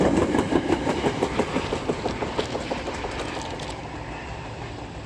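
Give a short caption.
Metra commuter train of stainless-steel bilevel gallery cars passing close by, with a steady rumble of wheels on rail.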